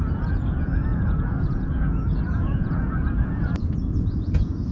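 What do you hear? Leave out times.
A flock of geese honking over a steady low rumble.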